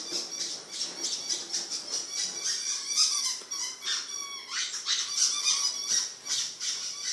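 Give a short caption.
Dog's squeaky toy squeaking over and over as the puppy plays with it, in long runs of quick high-pitched squeaks broken by a few short pauses.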